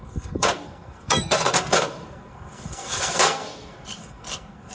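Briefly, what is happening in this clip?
Metal knocks and clanks from a steel wrench and the steel parts of a rod rotator as its actuator body is worked loose and taken off.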